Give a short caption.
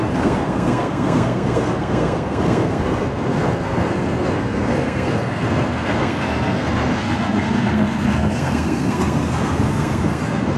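Freight cars of a mixed manifest train rolling past close by: a steady, loud sound of steel wheels on rail with clickety-clack over the joints.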